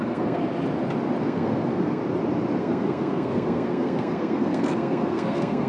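Steady cabin noise of an airliner in flight: engine and airflow noise heard from a passenger seat, an even hum that does not change.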